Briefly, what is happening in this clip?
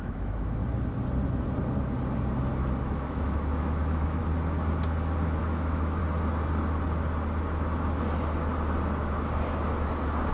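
Car travelling on a highway: steady tyre and road noise under a low engine hum that shifts in pitch a few times as the speed changes.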